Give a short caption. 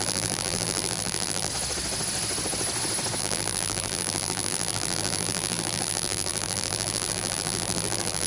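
Helicopter running on a ship's flight deck: a steady turbine whine over the rotor noise.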